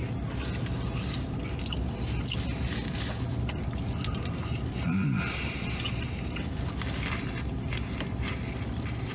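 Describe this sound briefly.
A man biting into and chewing a burger: soft, quiet mouth sounds over a steady low hum.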